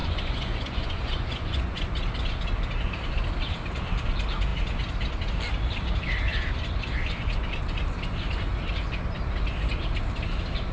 羅東林業文化園區, Luodong Township - Beside railroad tracks
Air conditioning noise, Trains traveling through, Beside railroad tracks, Birdsong sound